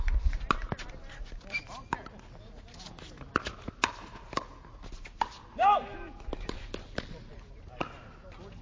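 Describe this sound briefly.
Pickleball rallies: hard paddles striking the plastic ball, many sharp pops at irregular intervals, some in quick runs.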